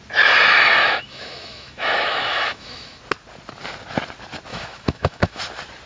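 Two long breaths blown into an Outdoor Vitals inflatable camping pillow, each a loud hiss lasting under a second, followed by a few sharp clicks and small knocks as the inflated pillow is handled.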